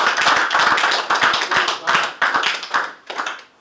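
A group of people applauding, the clapping thinning out and stopping about three and a half seconds in.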